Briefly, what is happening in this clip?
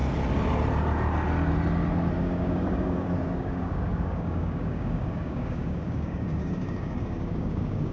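City street traffic: cars and motorbikes running and passing.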